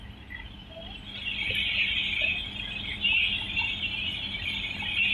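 WDP4D diesel locomotive creeping forward, with a high-pitched squeal from its running gear that swells about a second in and then holds steady, over a low steady engine hum.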